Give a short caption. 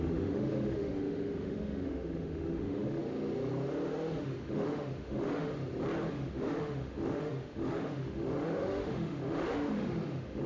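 Honda CBR250RR's parallel-twin engine revved through an Akrapovic slip-on exhaust.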